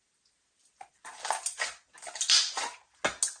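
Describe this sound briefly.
Slime being kneaded and mixed by hand, giving short wet clicks, pops and crackles.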